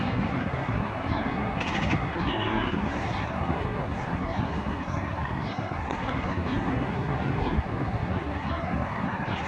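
Birds chirping in short, scattered high calls over a steady background hiss, with a harsher, rasping call about one and a half seconds in.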